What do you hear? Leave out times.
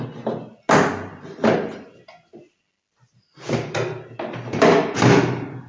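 Kitchen cabinet roller shutter being worked by hand, its slats clattering and knocking in the side tracks and roll housing. The clatter comes in three bouts.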